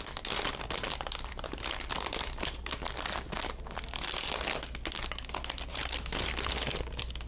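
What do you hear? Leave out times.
Paper bags being crinkled and crumpled, a dense, continuous crackling with a few brief lulls.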